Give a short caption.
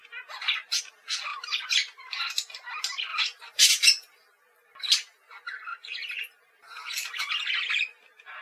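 Male budgerigar warbling and chattering.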